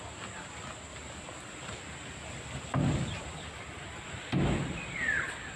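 Two sharp knocks on the wooden slats of a goat pen, about a second and a half apart, each dying away quickly, as goats move about on the wooden floor.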